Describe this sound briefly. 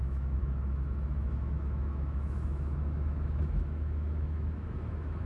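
Car cabin noise while driving on a rough, patched road: a steady low rumble of engine and tyres heard from inside the car.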